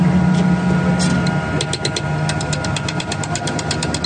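A power tool's motor running steadily in metalworking, with a quick run of sharp ticks, about eight a second, in the second half.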